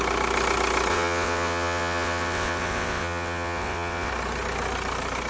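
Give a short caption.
VW Golf 3's 1.9 TDI AHU four-cylinder turbodiesel engine running steadily.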